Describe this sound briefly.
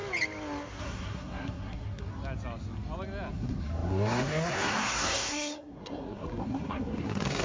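Several cars accelerating away one after another, the first a Mitsubishi Lancer Evolution X. Each engine revs up and falls away in pitch through the gears, in repeated rising and falling sweeps.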